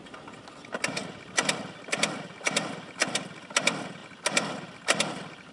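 Combustion engine of a large scale model helicopter being started: a regular run of mechanical clatters, nearly two a second and beginning about half a second in, each a sharp click followed by a short whirr.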